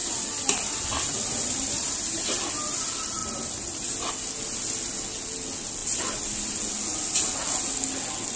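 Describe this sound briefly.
Flat rice noodles sizzling in a hot wok as a metal spatula stirs and turns them, with a steady frying hiss. Several sharp clanks of the spatula against the wok stand out.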